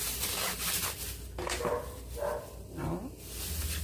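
Thin clear plastic bag crinkling and rustling in the hands as it is handled and gathered closed around a portion of meat, with a few sharp crackles.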